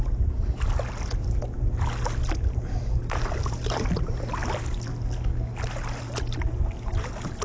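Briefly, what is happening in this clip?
Double-bladed kayak paddle dipping into river water, alternating sides.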